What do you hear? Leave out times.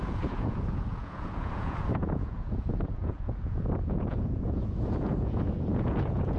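Wind buffeting the body-worn GoPro Hero8's microphone, a heavy low rumble throughout, with passing road traffic swelling in and out several times.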